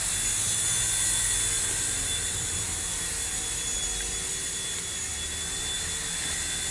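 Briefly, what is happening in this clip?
Walkera Genius CP V2 micro collective-pitch RC helicopter in flight.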